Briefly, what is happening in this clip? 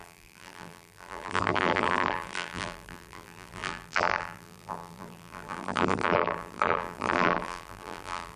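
Wooden board being handled against a plywood tabletop: a few scrapes and knocks of wood on wood.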